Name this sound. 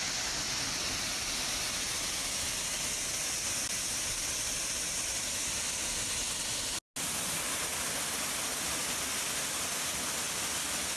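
waterfall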